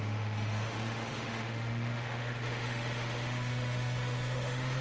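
Turbocharged diesel engine of a 10,000 lb Pro Stock pulling tractor running steadily, its pitch edging up slightly, while the tractor stands still with its exhaust stack smoking.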